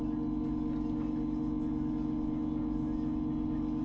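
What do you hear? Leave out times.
Steady electrical machine hum holding several fixed pitches.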